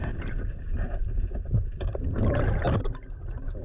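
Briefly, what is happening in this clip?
Underwater sound picked up by a diver's action camera.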